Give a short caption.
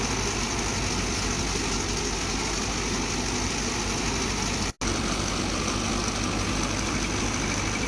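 Mahindra Yuvo Tech+ 575 DI tractor's diesel engine running steadily while it drives a threshing machine, the thresher's drum adding a dense, steady rush over the engine's hum.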